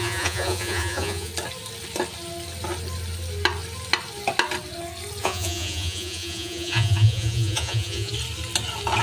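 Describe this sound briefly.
Sliced onions, garlic and green chillies sizzling in hot oil in a metal kadhai as they are sautéed toward light golden brown. A metal spatula scrapes and knocks against the pan at irregular moments as they are stirred.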